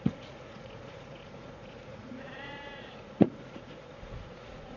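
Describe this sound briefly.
Wether lambs in a yard.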